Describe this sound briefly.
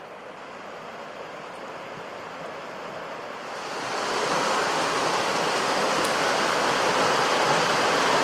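Fast mountain river rushing over rocks.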